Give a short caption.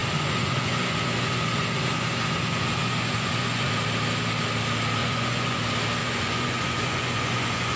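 8070 combine harvester running steadily while cutting and threshing rice: a constant engine drone with a steady high whine and the rush of the machinery over it.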